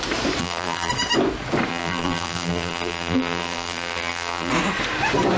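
Nigerian Dwarf goats in a kidding pen: one short, high bleat about half a second in, then a few softer sounds, as a doe cleans her just-born kid.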